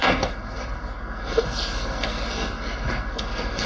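A single sharp click about a quarter second in, then quiet room tone with a low steady hum.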